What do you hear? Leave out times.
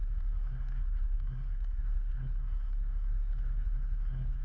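Ikarus C42's 100 hp Rotax 912 ULS four-cylinder engine and propeller running steadily.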